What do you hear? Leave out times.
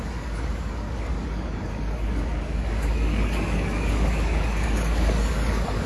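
V/Line loco-hauled passenger carriages rolling past as the train departs, a steady rumble with irregular sharp clicks from the steel wheels over rail joints and points.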